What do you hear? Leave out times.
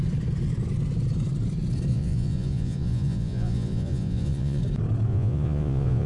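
Douglas C-47's twin Pratt & Whitney R-1830 radial engines running, heard from inside the cabin.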